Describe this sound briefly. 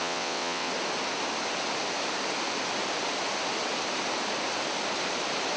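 Iguazu Falls: a steady, loud, unbroken rush of heavy falling water, its level shifting slightly a few times.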